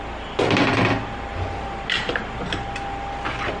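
Tableware being handled on a plastic cutting board: a few light knocks and clinks as a glass bowl and plate are moved and set down. The loudest knock comes about half a second in and smaller ones follow, over a faint steady hum.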